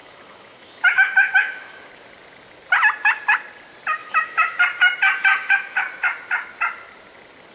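Wild turkeys calling: a short run of rapid notes about a second in, another near three seconds, then a longer run of about fifteen evenly spaced notes.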